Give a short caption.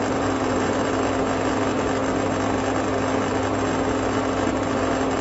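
Induction cooktop running at full power, about 2,000 watts, heating a pan of water: a steady low hum over an even hiss.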